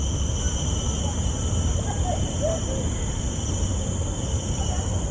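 Steady insect chorus: a constant high-pitched buzz in two layers, with a few faint chirps in the background.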